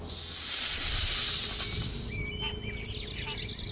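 A loud hissing whoosh lasting about two seconds, then birds chirping in short repeated calls over a low rumble.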